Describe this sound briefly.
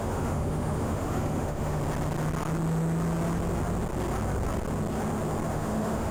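Car driving along a city street, heard from the moving car.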